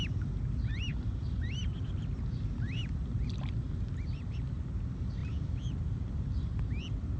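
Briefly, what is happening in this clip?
Mute swan cygnets peeping.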